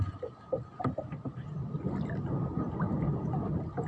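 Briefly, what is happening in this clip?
Water lapping and gurgling against a small wooden boat's hull.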